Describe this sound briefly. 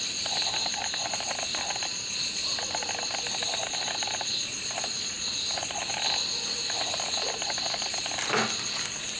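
Steady, high-pitched chirring of crickets.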